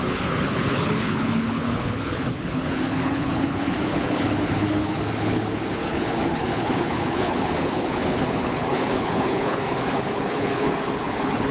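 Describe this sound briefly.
Alstom NS-93 rubber-tyred metro train heard from inside the car as it pulls away and accelerates.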